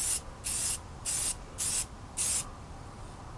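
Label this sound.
spray paint can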